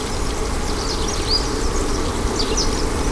Battle Sewage Works, East Sussex, UK - Battle Sewage Works with Pied Wagtails
Recorded close to Battle Sewage Works with Tascam DR-05 and wind muff. Sounds: circular rotating settlement and filter tanks, 80-100 pied wagtails attracted by the insects and several hoots from passing trains.
England, United Kingdom, 10 January 2020, ~12:00